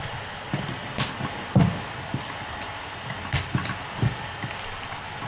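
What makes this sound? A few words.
construction toy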